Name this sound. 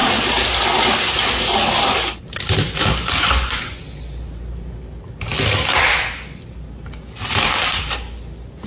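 tap, knife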